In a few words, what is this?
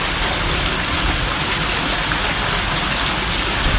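outdoor ambience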